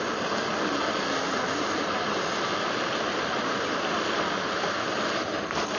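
Small BRS canister gas stove burning with a steady hiss under an enamel percolator as the coffee heats toward percolating. A couple of faint clicks come near the end.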